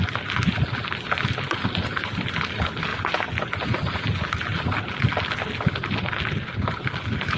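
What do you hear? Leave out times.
Bicycle rolling along a forest path: tyres crunching, with many scattered small clicks and crackles.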